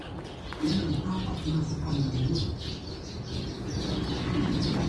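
Birds chirping, with faint voices in the background.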